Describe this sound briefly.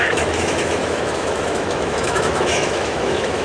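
Loaded grain hopper cars rolling past on steel rails, with a steady rumble, clickety-clack over the rail joints and a few brief wheel squeals, as the train slows to stop on the main line.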